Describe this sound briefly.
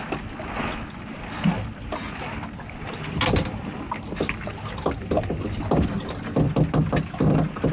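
Small fishing boat drifting at sea, water slapping and lapping against the hull.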